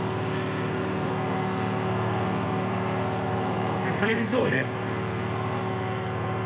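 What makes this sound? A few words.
electrical hum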